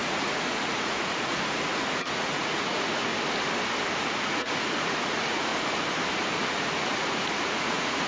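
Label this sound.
waterfall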